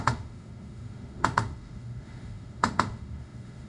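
Sharp metallic clicks in three quick groups of two or three, about a second and a half apart, as the Morris radial drill press head is cranked along its arm: remains of a burned-out bearing catching as it moves, which the owner takes for the bearing shell clicking on the rack.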